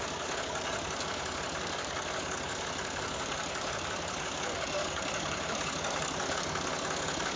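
IMT 540 tractor's three-cylinder diesel engine idling steadily.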